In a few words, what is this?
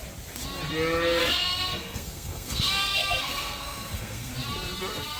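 sheep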